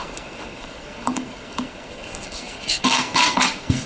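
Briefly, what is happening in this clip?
Nail file scraping against a plastic crystal nail tip in short strokes, in several separate bursts, roughening and shaping the tip so the gel will bond.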